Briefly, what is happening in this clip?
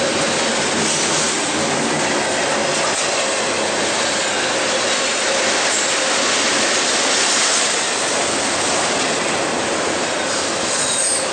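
Double-stack container train rolling past at speed: a steady loud rush of steel wheels on rail, with a steady whine running through it and a few brief dips in the noise.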